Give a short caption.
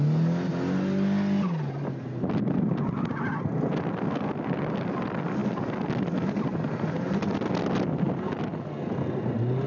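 Turbocharged Speedster roadster heard from the cabin at speed on track: the engine note drops and climbs through a shift or corner.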